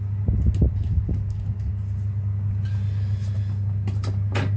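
A steady low hum, with a few light clicks and taps about a second in and again near the end.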